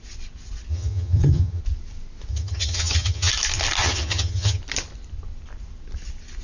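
Baseball trading cards being handled and flipped through in the hands: card stock sliding and snapping with many small clicks, a thump on the table about a second in, and a burst of papery rustling around three to four seconds in.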